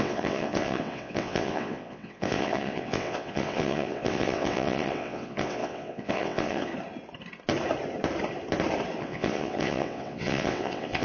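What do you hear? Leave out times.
Fireworks display.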